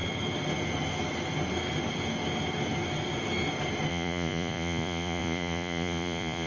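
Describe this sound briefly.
Electric mini food chopper running steadily with a high motor whine as it chops ground meat for köfte.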